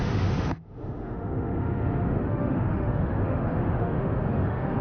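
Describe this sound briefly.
Loud, steady rush of a waterfall in full monsoon flow.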